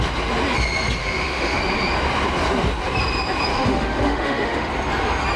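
E231 series electric train cars rolling slowly past. Their wheels squeal at several high pitches that come and go over a steady low rumble.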